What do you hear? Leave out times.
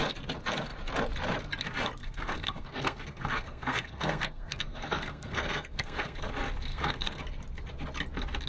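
Rusted steel sill of a Ford Transit MK7 van being picked and prodded at the rust hole: corroded metal and rust flakes scraping, crackling and crunching in a fast, irregular run of small clicks. The sill is rotten, with little sound metal left.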